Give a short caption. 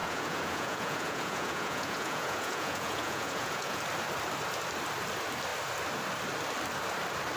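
Steady rain falling, an even hiss that slowly eases off.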